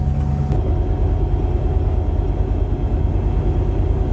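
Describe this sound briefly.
Diesel locomotive cab ride: a Di 4's EMD 16-645E3B prime mover running under load, mixed with steady wheel and rail rumble.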